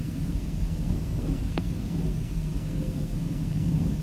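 Steady low background rumble of room noise, with one faint click a little before the middle.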